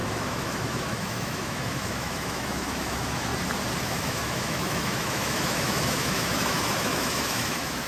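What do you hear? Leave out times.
Steady rush of water spray inside a MacNeil tunnel car wash, with the cloth wraparound brushes spinning against a vehicle as it passes through.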